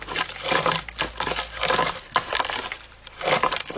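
Bull moose raking its antlers through brush and small trees: repeated bursts of cracking and snapping branches, roughly one a second.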